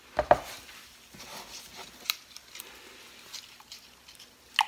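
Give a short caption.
Soap batter being stirred in a plastic measuring jug, a soft, uneven squishing scrape as powdered colorant is mixed in. It is broken by sharp knocks of plastic as the jugs are handled.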